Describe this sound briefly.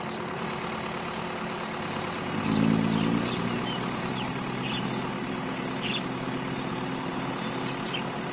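A six-wheel dump truck's engine runs loud as the truck passes close, its pitch falling.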